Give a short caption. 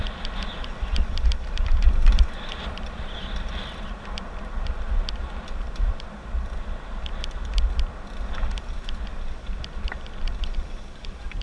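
Mountain bike riding fast down a dirt and gravel trail: tyres rolling over loose ground with constant rattling and clatter from the bike, and gusting wind buffeting the camera microphone.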